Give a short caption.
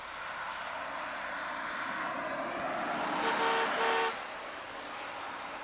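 Road vehicle on a paved road, its road noise swelling steadily.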